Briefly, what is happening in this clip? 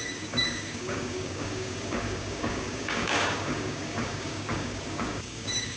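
UMAY walking pad treadmill beeping as its speed is changed with the remote.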